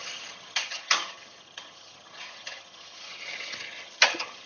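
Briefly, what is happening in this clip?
Soft plastic sheathing, slit by a wire stripper, being peeled by hand off stranded copper lamp cord: crackly rustling with a scattering of sharp snaps and ticks.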